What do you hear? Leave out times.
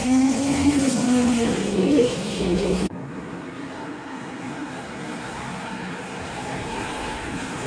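Drag-race car engines.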